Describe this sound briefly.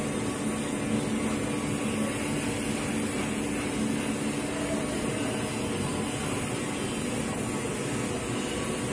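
Steady, loud mechanical running noise with a low droning hum from industrial machinery.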